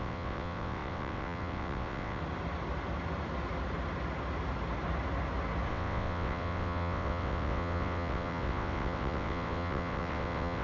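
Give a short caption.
A DD51 twin-engine diesel-hydraulic locomotive's engines run steadily as it rolls slowly into the station.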